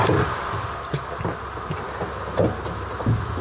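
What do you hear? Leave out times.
Oil pouring from a plastic jerrycan into a funnel, with a few irregular glugs and soft knocks.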